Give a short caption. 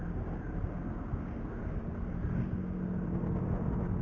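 Motorcycle engine running at a steady cruising speed on the road, its pitch drifting only slightly.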